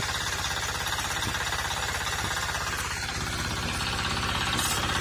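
Single-cylinder 9 HP diesel engine of a walk-behind power tiller running with a steady, rapid knocking beat after a rope start. It grows a little louder near the end.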